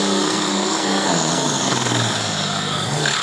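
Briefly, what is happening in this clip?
Light limited super stock pulling tractor's turbocharged diesel engine under full load dragging the sled, its pitch surging up and down.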